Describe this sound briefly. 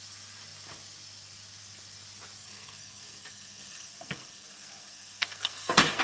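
Tyre changer machine running with a steady electric motor hum while a tyre is worked on a split-rim wheel, under a high hiss.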